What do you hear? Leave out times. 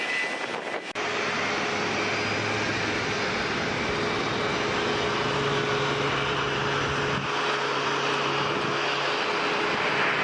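Boeing 737 MAX's CFM LEAP-1B jet engines.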